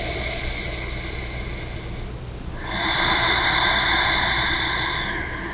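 A person breathing slowly and audibly: two long, faint breaths of about two and a half seconds each, separated by a short pause.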